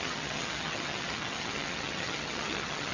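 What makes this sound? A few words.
rain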